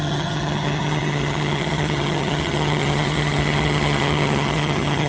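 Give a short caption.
Diesel engine of a 1998 L&T Case backhoe loader running as the machine pushes and scoops soil with its front bucket. The engine note steps up and down in pitch several times.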